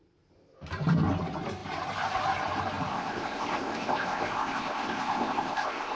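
Toilet flushed with its water supply turned off. It starts suddenly about half a second in with a loud surge, then runs on as a steady rush of water as the cistern empties through its siphon without refilling.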